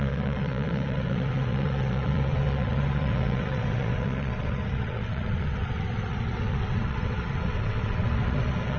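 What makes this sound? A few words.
tractor engine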